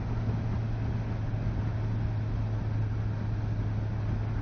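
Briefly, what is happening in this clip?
Honda CBR650F's inline-four engine running under way, with wind and road noise.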